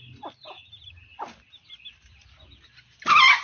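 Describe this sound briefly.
Chickens clucking and chirping.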